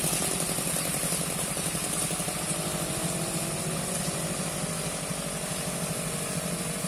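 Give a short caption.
Tractor and motorcycle engines running steadily at low speed, a continuous low throb.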